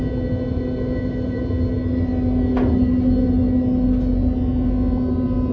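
Dover elevator car running with a steady hum, one low tone carrying over higher ones, with a small click about two and a half seconds in.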